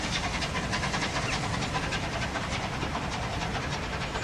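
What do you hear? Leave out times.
A steam train running away into the distance after passing, its rapid wheel-and-rail clatter fading steadily.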